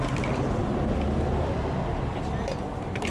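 Outdoor background noise: a steady low rumble with faint distant voices and a few light clicks near the end.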